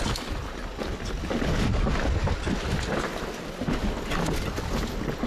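Mountain bike ridden over a rough trail: wind buffeting the microphone, with irregular knocks and rattles from the bike over bumps, the sharpest about four and a half seconds in.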